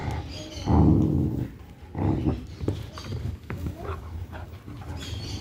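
Two young dogs play-fighting, giving a few short growling and whining vocal sounds, the loudest about half a second in and another about two seconds in.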